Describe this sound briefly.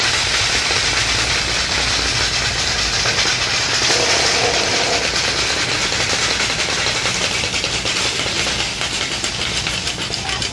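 Small engine running steadily under a constant hiss.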